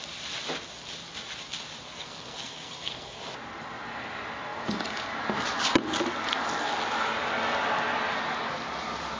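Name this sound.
rag wiping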